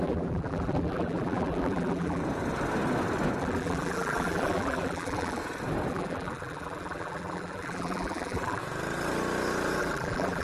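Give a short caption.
Predator 212 single-cylinder four-stroke engine of a small ATV running under load while riding, with heavy wind noise on the microphone.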